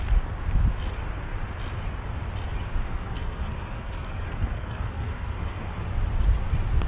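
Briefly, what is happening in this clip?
Uneven low rumble of wind on the microphone outdoors, with no clear buzz from the tiny pager motors of the solar vibrobots.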